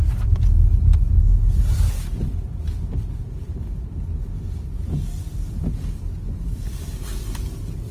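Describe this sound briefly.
Audi car's engine and tyres heard from inside the cabin as it pulls away and drives slowly.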